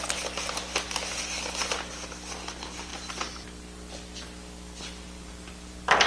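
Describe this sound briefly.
Paper stencils and carbon paper rustling and crinkling as they are handled and peeled off a galvanized sheet-metal windmill tail fan.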